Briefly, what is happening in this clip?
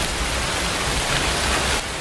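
Steady heavy rain, with two long rolls of low rumbling thunder.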